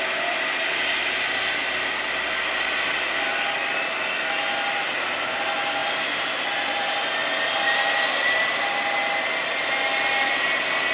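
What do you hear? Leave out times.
General Electric GE90 turbofan on a Boeing 777 starting up over a steady airport jet din.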